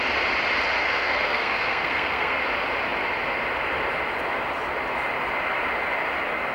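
Boeing 747 jet engines at takeoff power as the jumbo jet rolls down the runway and lifts off: a steady rushing noise with a high whine on top, fading slowly near the end as the aircraft moves away.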